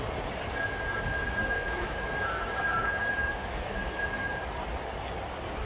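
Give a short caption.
A car wading through deep floodwater: a steady rush of water surging and splashing along the car's side and wheels over a low engine and traffic rumble. Thin high tones come and go several times.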